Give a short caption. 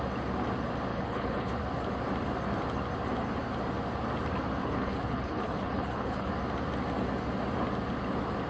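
Large manual lathe running under power.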